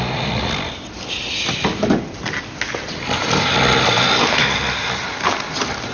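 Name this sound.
snoring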